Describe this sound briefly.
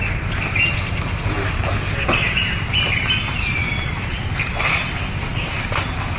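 Rural outdoor ambience: a steady high-pitched insect drone, with a few faint bird chirps and scattered soft taps.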